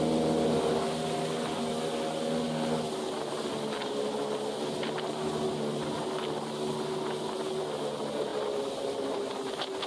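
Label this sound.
jet ski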